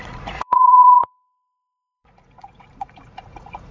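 A loud, steady, high beep lasting about half a second, with a click as it starts and stops: an edited-in censor bleep. It cuts to dead silence for about a second, then faint clicks and rustles come back.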